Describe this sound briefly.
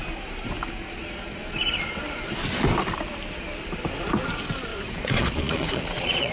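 Scale RC rock crawler (Axial SCX10 III Jeep CJ7) crawling over loose rocks, its tyres and chassis clicking and knocking against stone.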